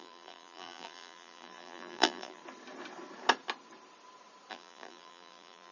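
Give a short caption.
Hand-cranked plastic ball winder turning as hand-spun wool yarn is wound onto it: a quiet mechanical whirr with a few sharp clicks.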